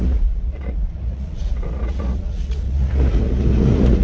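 Jeep Wrangler crawling slowly over rocks: low, steady engine rumble with creaking, swelling louder about three to four seconds in.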